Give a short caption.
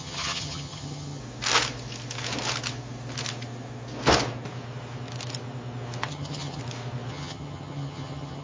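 Food handling at a steel counter: paper wrapper rustling and several sharp knocks as items are set down on a plastic tray.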